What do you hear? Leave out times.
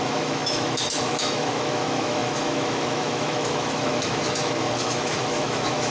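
Sharp metal clinks of a steel wrench on nuts, threaded rod and the steel elevator frame as the nuts are tightened.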